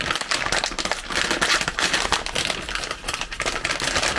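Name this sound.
microphone handling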